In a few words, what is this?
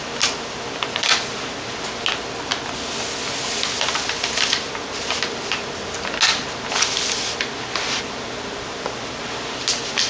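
paper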